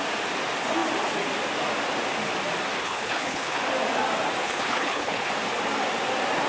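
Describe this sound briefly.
Steady rushing background noise with indistinct chatter of people talking.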